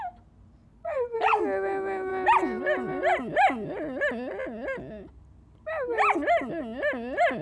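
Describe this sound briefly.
Young mixed-breed puppy 'talking' in a long run of whines and yowls, in three bouts separated by short pauses, with the pitch wavering up and down; the puppy is demanding a game of fetch.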